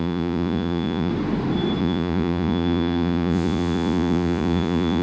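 Moscow metro train running on the Butovo line, heard from inside the carriage: a steady rumble of wheels on track. A faint high tone pulses on and off, and a low hum joins a little past halfway.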